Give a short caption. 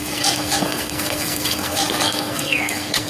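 Puppies suckling at their nursing mother dog: small scattered wet smacking clicks.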